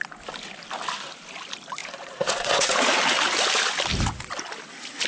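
A hooked carp splashing in shallow water as it is pulled to the shore by hand on the line: light sloshing at first, then about two seconds of heavy splashing in the middle that ends with a dull thump.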